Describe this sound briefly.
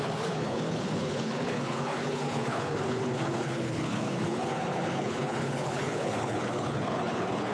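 A field of semi-late model dirt track race cars running laps at racing speed, their V8 engines loud and steady, several engine notes overlapping and wavering up and down in pitch as the cars work the turns.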